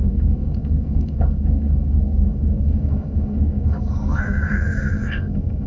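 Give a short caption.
Steady low rumble with a faint hum aboard a ship in heavy seas, as waves break over the deck.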